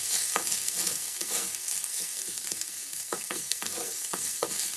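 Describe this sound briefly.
Minced tofu, onion and garlic sizzling in oil in a stainless-steel frying pan, stirred with a nylon slotted spatula that scrapes and taps against the pan. A steady hiss with frequent clicks from the spatula.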